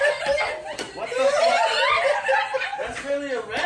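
Several people laughing hard together in repeated bursts.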